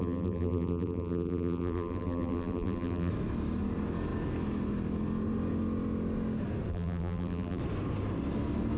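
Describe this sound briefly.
Polaris Sportsman 850 ATV's parallel-twin engine pulling along a dirt trail, its revs climbing and falling several times with the throttle.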